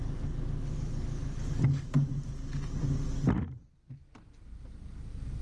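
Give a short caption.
Empty steel wheeled trailer hand-pulled over asphalt: a steady rolling rumble with scattered knocks and rattles from the frame.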